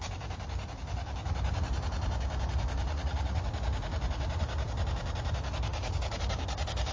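Spirit box static played through a small portable speaker: a steady hiss of radio noise with a fast, even flutter as the device sweeps through the radio band.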